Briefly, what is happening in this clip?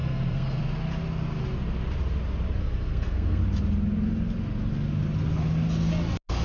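Street traffic: jeepneys and cars driving past close by, a steady low engine rumble that swells and eases as vehicles pass.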